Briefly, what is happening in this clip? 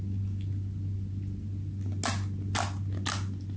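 Hands squeezing and kneading a soft glittery slime, making many short wet clicks and pops at an irregular pace, over a steady low hum.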